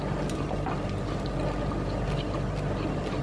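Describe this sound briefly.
Steady low hum of a running household machine, with a few faint light taps and rustles as hands toss small snapper pieces in a bowl of clumped tapioca flour.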